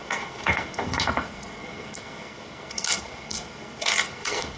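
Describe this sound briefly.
A screwdriver and small plastic parts of a WLtoys 1/28 RC car clicking and clattering as the part is worked apart by hand. The clicks are scattered and come in several short clusters, with quiet stretches between them.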